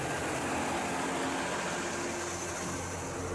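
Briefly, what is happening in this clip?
Diesel multiple-unit trains at a station platform: a Class 158 DMU's engines running.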